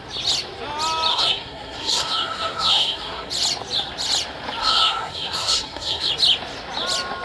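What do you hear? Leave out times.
Birds chirping densely and continuously, with short, repeated pitched calls underneath.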